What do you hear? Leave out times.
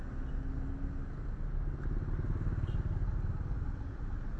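Road traffic passing close by: cars, motorcycles and a truck driving past, a steady hum of engines and tyres.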